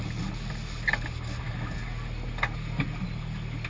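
A fishing boat's engine running with a steady low hum, with a few short sharp clicks or knocks about a second in and again near the three-second mark.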